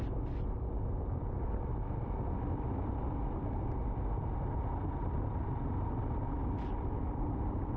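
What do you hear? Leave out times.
Royal Enfield Himalayan's single-cylinder engine running steadily at cruising speed, mixed with rushing wind and the hiss of tyres on a wet road.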